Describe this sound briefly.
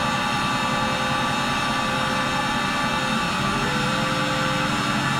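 CNC milling machine running, its spindle turning a fine 0.2 mm engraving cutter as it engraves lettering into a cast iron plate.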